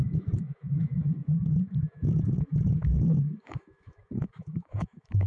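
Muffled underwater rumbling and bubbling picked up by a submerged camera, in bursts with short gaps, giving way about three and a half seconds in to scattered clicks and pops.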